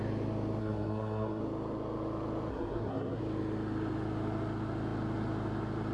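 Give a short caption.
Briggs & Stratton Quantum single-cylinder engine on a Murray push mower running steadily at a fixed, fast throttle on its newly fitted carburetor, after a cold start that caught on the first pull.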